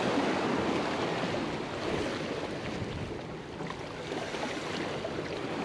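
Steady rushing of choppy sea water with wind on the microphone, a little louder in the first couple of seconds.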